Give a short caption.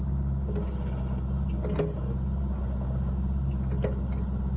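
Caterpillar mini excavator's diesel engine running steadily while the boom, bucket and blade are worked, with a dozen or so short, sharp clunks from the moving arm and bucket.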